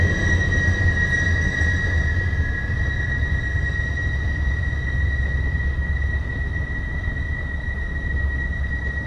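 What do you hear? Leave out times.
Chepe Express passenger train's steel wheels squealing on curved track: one steady high tone over the low rumble of the rolling cars, slowly fading.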